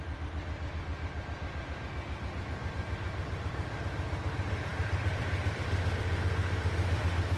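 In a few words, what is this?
diesel locomotive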